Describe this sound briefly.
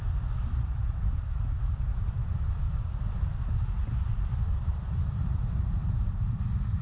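Steady wind rush buffeting the action camera's microphone as the tandem paraglider flies, a continuous low rumble.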